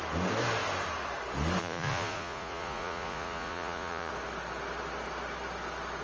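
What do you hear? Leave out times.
1983 Toyota Tercel's four-cylinder engine idling steadily, just started and run with the radiator cap off to burp air out of the freshly refilled cooling system.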